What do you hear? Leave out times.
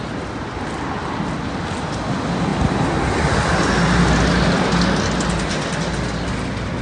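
A car passing by on the street.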